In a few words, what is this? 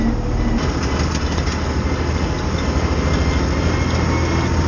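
tractor engine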